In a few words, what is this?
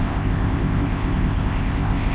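car engine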